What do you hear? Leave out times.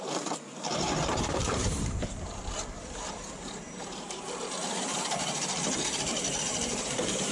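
Small electric motor and gears of a radio-controlled scale rock crawler whirring as it crawls over rock.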